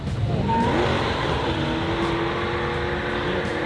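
Muscle cars doing burnouts: V8 engines revving hard with the rear tyres spinning and squealing. The engine note rises sharply about half a second in, then holds at high revs.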